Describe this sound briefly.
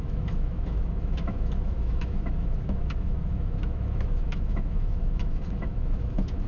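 Steady low road rumble of a Renault Master camper van driving along the road, with scattered light clicks.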